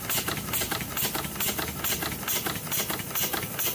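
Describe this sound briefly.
Simpson Strickland tandem quadruple-expansion marine steam engine running at a steady speed, its exhaust and valve gear beating in a quick, even rhythm.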